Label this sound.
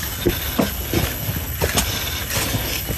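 footsteps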